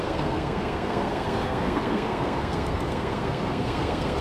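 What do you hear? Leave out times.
Steady rush of river water, an even noisy wash with no tone in it.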